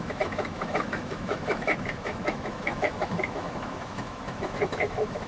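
Hens clucking: an irregular run of short clucks, several a second.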